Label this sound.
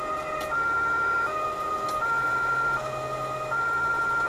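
siren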